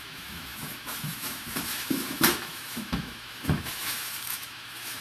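Cardboard box being handled and opened by hand: irregular scraping and rustling of cardboard with a few light taps and knocks, the sharpest about two seconds in.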